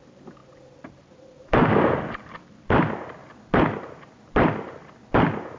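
Shotgun firing five rounds of 00 buckshot in quick succession, about a second apart. Each shot is a sharp report with a short echo trailing after it.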